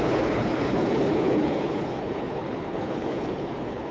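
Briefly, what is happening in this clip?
Cabin noise inside a moving rapid express commuter train.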